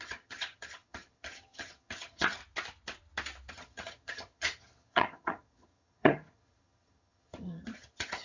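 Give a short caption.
A deck of tarot cards being shuffled by hand, in three long runs of rapid papery flicks with several single sharp card snaps between them.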